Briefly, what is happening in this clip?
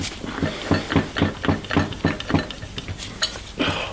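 Flat steel levers clinking and scraping against a diesel injection pump's metal body as they are worked out by hand: scattered sharp metallic clinks, one leaving a short ringing tone, and a run of small quick ticks.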